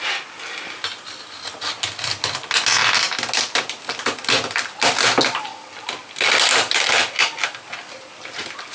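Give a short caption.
Chef's knife cutting a cooked lobster in half lengthwise through its shell on a wooden chopping board: irregular crunching cracks of the shell and knocks of the blade on the board, in clusters with quieter gaps.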